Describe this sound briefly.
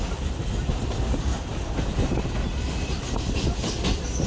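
Electric local train running at speed, heard from its open doorway as it crosses a bridge: a steady rumble of wheels on rail with irregular clacks over the rail joints and a few short, high wheel squeals.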